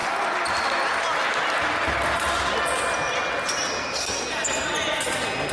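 Echoing sports-hall background: scattered voices with intermittent dull thuds on the wooden floor.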